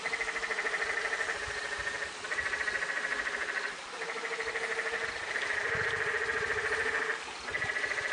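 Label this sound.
frog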